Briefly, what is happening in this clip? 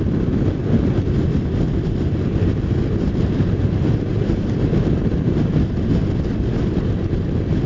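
Steady low rumble of wind rush and road noise from a touring motorcycle cruising at speed on a wet road, with no engine note standing out and no change in pace.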